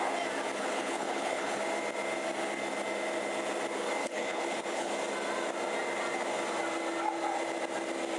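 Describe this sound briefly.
A fire truck's engine-driven water pump running steadily at high revs, a constant mechanical whine with a hiss over it.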